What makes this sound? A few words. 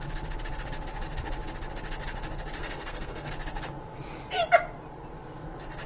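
grater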